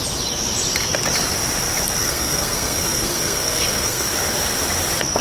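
Steady high-pitched insect trill, as of crickets, running on unbroken, with one soft click about four and a half seconds in.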